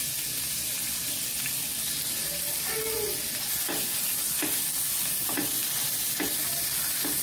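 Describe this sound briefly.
Sliced onions sizzling in hot oil in a stainless steel kadai.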